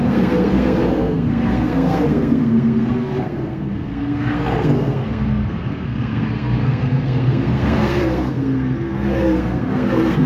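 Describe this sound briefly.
Several race car engines running laps at speed. Their pitch sweeps up and down again and again as cars pass by one after another.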